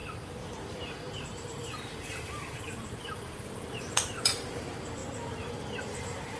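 A bird chirping over and over in short rising and falling notes, over a faint steady hum. Two sharp clicks come close together a little past the middle and are the loudest sounds.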